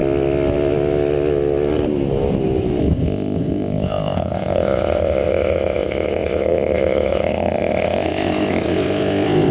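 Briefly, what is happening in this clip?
Pit bike engine running hard under load on a motocross track, its pitch climbing and dropping again and again as the rider accelerates and backs off through the turns and gears.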